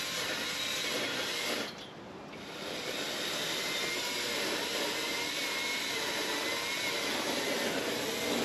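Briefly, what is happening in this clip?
Imoum 6-inch cordless mini chainsaw with its brushless motor, running on an extension pole and cutting through a high dead branch. The motor's whine wavers in pitch as the chain bites into the wood.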